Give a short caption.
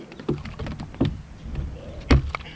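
Low rumble of water moving under a plastic fishing kayak.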